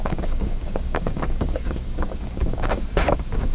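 Pen writing on paper: a run of short, irregular scratches and taps as the strokes are made, over a steady low hum.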